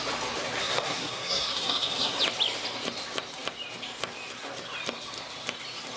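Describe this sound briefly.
Birdsong.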